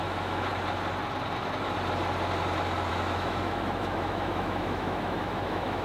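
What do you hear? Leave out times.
Heavy truck diesel engine running steadily.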